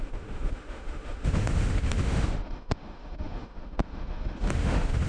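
Wind buffeting the microphone of a moving motorcycle at about 50 km/h, a loud, steady low rumble with the bike's running blended into it. Two sharp clicks stand out, about three and four seconds in.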